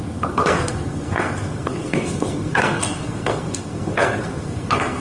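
Wooden clogs clacking on a hard floor at a walking pace: about eight sharp, hollow wooden knocks, roughly one every three-quarters of a second.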